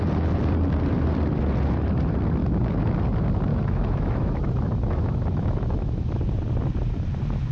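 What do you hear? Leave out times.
Yamaha AR230 HO jet boat running at speed: its twin four-stroke engines and jet drives with water rushing and wind buffeting the microphone.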